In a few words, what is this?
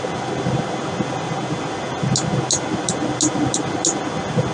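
computer mouse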